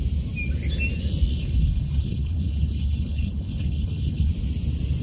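Outdoor marsh ambience: a steady high-pitched insect buzz over a low wind rumble on the microphone, with a couple of short, faint bird chirps about half a second in.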